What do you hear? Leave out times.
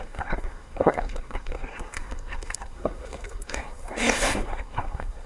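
Noodles being slurped and chewed.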